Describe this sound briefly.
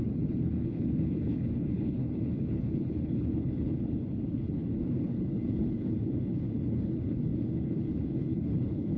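Steady low roar inside the cabin of a Boeing 737-800 in flight: its CFM56-7B jet engines and the airflow over the fuselage.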